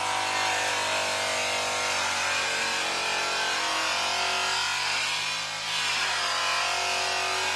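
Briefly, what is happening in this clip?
Handheld rotary buffer with a buffing wheel and compound running against a sanded metal tank: a steady machine whine with two brief sags in pitch.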